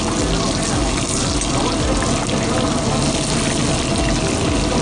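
Chicken pieces sizzling steadily in hot oil in a steel karahi, stirred with a steel ladle that clinks against the pan a few times.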